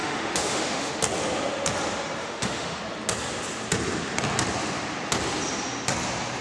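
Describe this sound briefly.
Basketball bouncing repeatedly on a gym court floor, with players' voices echoing in a large hall.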